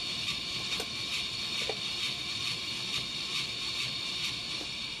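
Electric motor driving a wheel, running steadily under a motor controller, with a steady whir and a regular click about twice a second.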